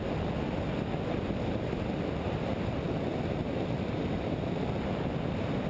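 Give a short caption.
Steady rush of wind and road noise over a hood-mounted camera on a moving car, a dense, unbroken roar with no distinct engine note.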